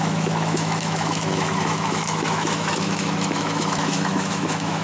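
Plastic toy truck rolling and rattling over asphalt, with a child's boot footsteps, giving an irregular patter of light clicks and knocks over a steady low hum.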